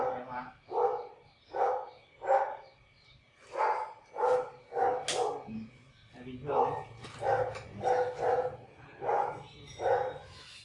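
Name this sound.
dog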